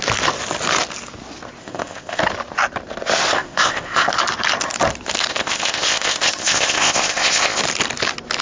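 Plastic wrapping being torn off a sealed trading card box and crumpled by hand: a steady run of irregular crinkling and crackling. Near the end the shiny wrapper of the pack inside is crinkled as it is pulled open.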